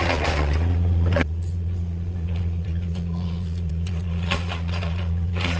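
An engine running steadily at low revs, with louder clattering noise on top for the first second and a half that stops abruptly.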